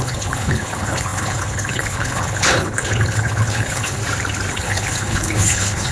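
Pot of soaked dried white beans bubbling at a boil in water, a steady gurgle over a low hum, with a sharp click about two and a half seconds in.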